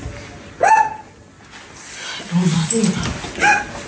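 A woman crying: one short, high sob that falls in pitch about a second in, then lower sobbing whimpers in the second half.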